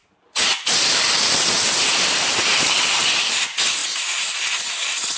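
Compressed-air blow gun hissing as it blasts dust out of a chainsaw-type recoil starter housing. It cuts out for about half a second near the start, runs hard for about three seconds, then eases to a softer hiss.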